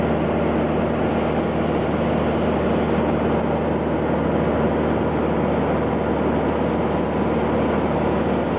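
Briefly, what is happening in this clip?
Steady drone of a light propeller airplane's engine and propeller heard inside the cabin in level flight, a constant low hum with several unchanging tones and no change in power.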